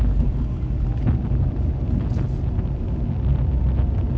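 A car's engine and tyre noise heard from inside the cabin while driving: a steady low rumble.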